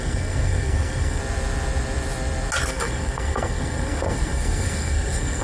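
Technics SL-5 turntable running at 33⅓ rpm during speed adjustment: a faint steady mains hum with a thin high whine, broken by a handful of small clicks and ticks, the sharpest about two and a half seconds in.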